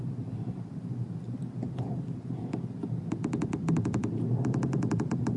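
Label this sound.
stylus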